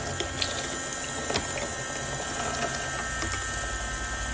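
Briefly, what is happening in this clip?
Thin stream of water from a toy play sink's faucet running into the basin and into a plastic cup held under it, with a few light plastic clicks.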